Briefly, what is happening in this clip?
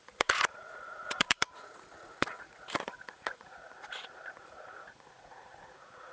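Small remote-control rover's electric drive motor whining in stops and starts, with sharp knocks and clatters as it bumps against rock.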